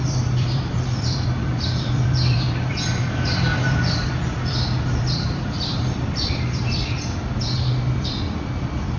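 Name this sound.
bird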